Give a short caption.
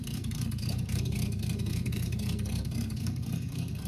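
Carburettor petrol engine of a 1970s Volvo running loud and steady, just started now that its missing ignition spark has been found.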